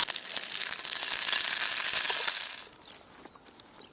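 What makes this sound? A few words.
frying pan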